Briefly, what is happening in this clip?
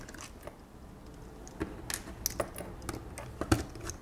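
Light, irregular clicks and taps of a small Phillips screwdriver and fingers handling a pocket computer's case as its rear screws are taken out.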